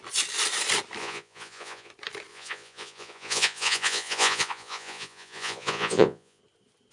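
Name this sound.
plastic packaging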